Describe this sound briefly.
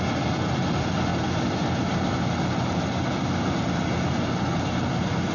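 Darshan 9000 combine harvester running steadily while harvesting: its diesel engine and threshing machinery working under load as it drives through the crop.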